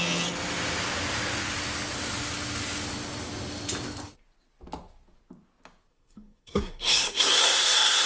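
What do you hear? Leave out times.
A stationary woodworking machine runs with a board passing through it.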